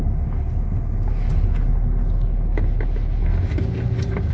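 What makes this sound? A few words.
car interior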